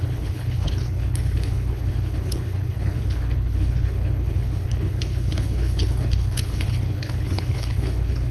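Mother cat purring steadily, a low rumble, while her newborn kittens suckle with faint scattered clicks.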